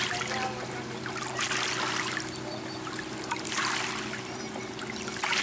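Water lapping and trickling, swelling softly a few times, over a steady low motor hum.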